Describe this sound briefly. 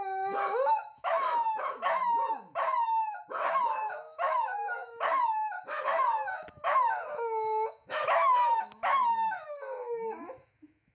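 Corgis barking in short bursts.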